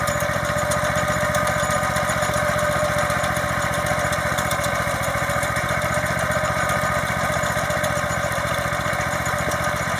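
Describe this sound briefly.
Motor Sich walk-behind tractor's engine running steadily under load as it pulls a potato digger through the soil.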